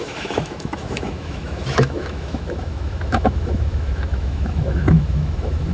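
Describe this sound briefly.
Hand screwdriver driving a screw to fasten a dash mount to a Jeep JL dashboard.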